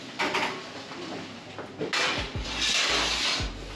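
Kitchen handling noises as a tray of sweets goes into the oven: a few knocks and metal clatters, with a longer sliding scrape about three seconds in.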